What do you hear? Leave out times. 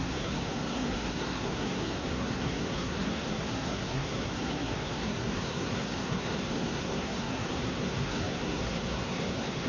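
Steady rushing cabin noise aboard a McDonnell Douglas MD-80 airliner in flight: air streaming past the fuselage mixed with the run of its rear-mounted engines, even and unchanging throughout.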